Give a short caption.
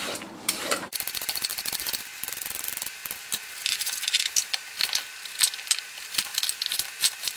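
Chef's knife chopping a carrot on a wooden cutting board.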